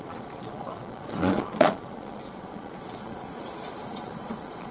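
A short rustle and then one sharp click about two seconds in, from chopsticks knocking against tableware, over a low steady room hum.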